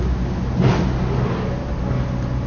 Berlin: Vermessungspunkt Friedelstraße / Maybachufer - Klangvermessung Kreuzkölln ::: 20.09.2013 ::: 13:19
Berlin, Germany, 20 September 2013, 13:19